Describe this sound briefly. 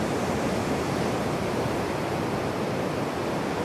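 Ocean surf breaking and washing up a sandy beach.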